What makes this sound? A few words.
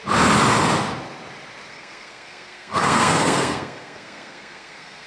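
breath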